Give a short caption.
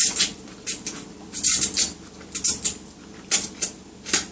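Eating a bowl of ramen with a fork: a dozen or so short, sharp sounds of the metal fork clinking and scraping against the glass bowl, mixed with wet slurps of noodles.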